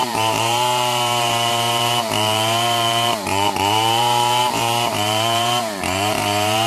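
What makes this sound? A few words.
chainsaw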